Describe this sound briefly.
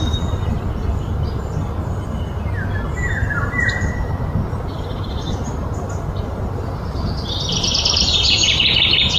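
Outdoor calls of small animals.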